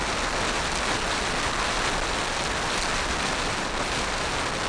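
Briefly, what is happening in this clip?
Steady, loud wind rush on the microphone of a Vespa GTS scooter riding at road speed, with road noise under it.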